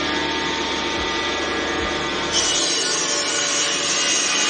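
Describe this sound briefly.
Electric combination wood planer and thicknesser running with a steady hum as a plank is fed across its cutter bed.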